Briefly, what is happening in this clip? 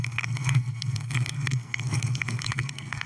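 Fingers rubbing and squeezing a fluffy faux-fur microphone windscreen right on the microphone: a dense crackling rustle of many small clicks, over a low steady hum.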